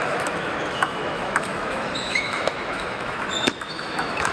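Table tennis hall ambience: scattered sharp clicks of celluloid-type table tennis balls bouncing on tables and bats, about five in all, with a few short high squeaks, over a steady hall murmur.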